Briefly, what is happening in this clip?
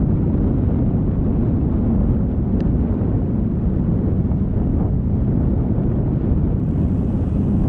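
Steady low wind rumble buffeting the microphone on a moving recumbent trike, with road noise underneath.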